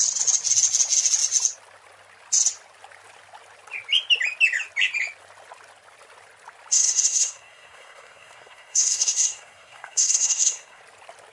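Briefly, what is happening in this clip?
Female Pekin robin (red-billed leiothrix) calling, the lure call used to draw male robins.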